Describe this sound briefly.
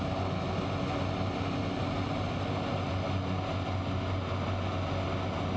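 Canadian Coast Guard hovercraft running, its engines and propellers giving a loud, steady sound with a strong low hum.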